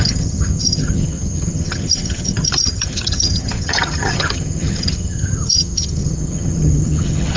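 Steady high-pitched drone of insects, with a few scattered clicks and knocks over it; the loudest is a sharp knock about six seconds in.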